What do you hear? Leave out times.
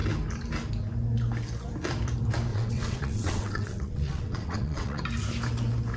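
A person biting and chewing raw vegetables from a spicy papaya salad, with many short, crisp crunching clicks.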